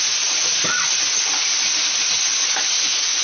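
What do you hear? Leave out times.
Sliced onions and green and dried red chillies sizzling steadily in sesame oil in a nonstick pan as they sauté, with a few soft knocks of a wooden spatula stirring them.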